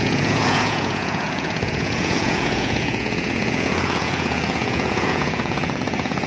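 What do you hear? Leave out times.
Road traffic passing on a bridge: motorcycles and cars going by in a steady stream.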